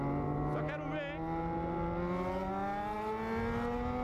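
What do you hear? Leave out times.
Yamaha XJ6's four-cylinder engine heard from the rider's seat, revving up and down as it accelerates and is shifted through the gears. Its pitch climbs and drops several times.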